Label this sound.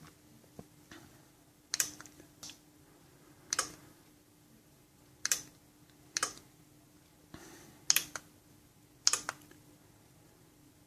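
remote control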